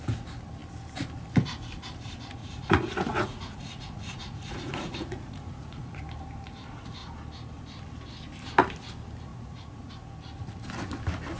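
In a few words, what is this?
cat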